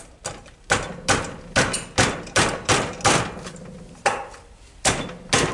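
A hammer repeatedly tapping a heated clutch cover down onto a Tomos A35 moped engine case to seat it over its bearings. About a dozen sharp strikes come roughly two a second, with a short pause a little after the middle.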